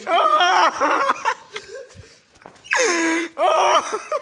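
People laughing and shouting, with loud outbursts at the start and again about three seconds in, and a quieter stretch between.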